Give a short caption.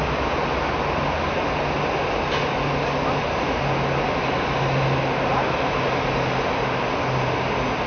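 Airbus A321 jet engines at taxi thrust, a steady loud rumble.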